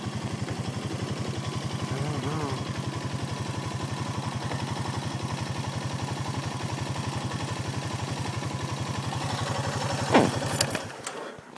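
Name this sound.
ATV engine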